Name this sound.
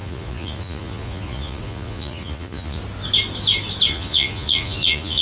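chirping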